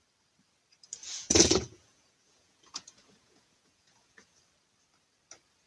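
Hands handling a car-radio wiring harness: one loud rustling handling noise lasting under a second, about one and a half seconds in, then a few light separate clicks as the wires and plastic connectors are pushed into the dashboard opening.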